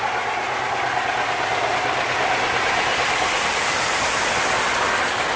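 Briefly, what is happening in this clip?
WDP-3A diesel-electric locomotive hauling a passenger train, its engine chugging under load as it approaches and grows steadily louder.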